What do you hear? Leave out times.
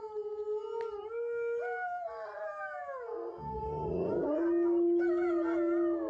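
Huskies howling through laptop speakers: long, wavering howls that slide up and down in pitch and overlap one another.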